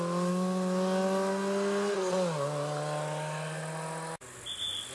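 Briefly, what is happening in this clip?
Fiat Seicento rally car's small four-cylinder engine held at high revs, its pitch dipping and recovering a few times as the throttle is lifted and reapplied.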